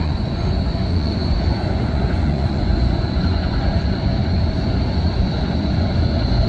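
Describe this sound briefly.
City street traffic noise with a Bombardier Flexity tram rolling and curving through an intersection, a thin high whine running along for most of the first part.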